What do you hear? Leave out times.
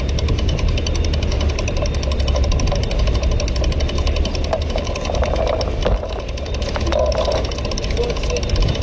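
A bicycle being pushed along stone and cobbled pavement: a steady low rumble with a fast, even rattle from the rolling wheels and the bike-mounted camera. Street noise and passing voices sit underneath.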